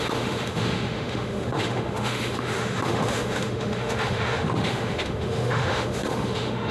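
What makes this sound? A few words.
tennis ball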